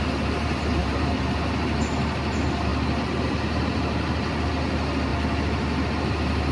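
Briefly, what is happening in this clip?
Truck's diesel engine running steadily as it drives at low speed, heard from inside the cab.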